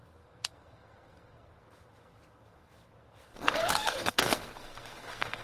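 Tent door zipper pulled open in one quick rasping stroke lasting about a second, nearly three and a half seconds in, after a quiet stretch with a single faint click; tent fabric rustles after it.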